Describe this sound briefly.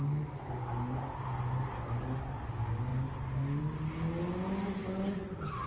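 Car engines revving up and falling back many times in quick succession, over a steady engine hum, as cars are driven hard.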